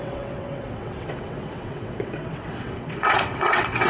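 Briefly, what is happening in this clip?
Crisp fried nimki tossed in an aluminium bowl to coat them in spice mix.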